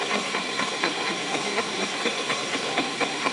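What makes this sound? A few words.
ticking machine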